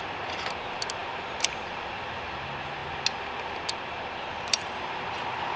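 A handful of sharp metallic clicks, irregularly spaced, from locking pliers clamping and working a battery terminal clamp on a newly installed car battery, over a steady hiss of outdoor background noise.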